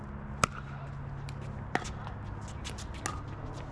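Pickleball rally: sharp pops of paddles striking the hard plastic ball, the first and loudest about half a second in, then further hits about every second and a half, over a steady low rumble.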